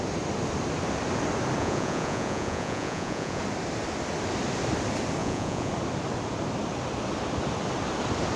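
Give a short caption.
Surf.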